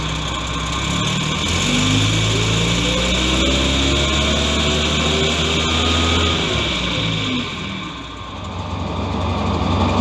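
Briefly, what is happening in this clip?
The Rolls-Royce B6 4.2-litre straight-six of a 1953 Daimler Ferret running just after a cold start, its carburettor and ignition freshly rebuilt after years of storage.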